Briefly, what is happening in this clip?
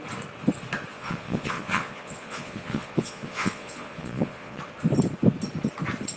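A dog chasing its tail, making whimpers and short yips among many quick, sharp clicks and scuffles.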